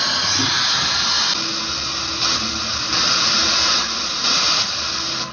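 FM radio static hissing from a Philco micro system's speaker as the tuner is stepped up the band between stations. The hiss jumps louder and softer in steps every second or so, and drops off near the end.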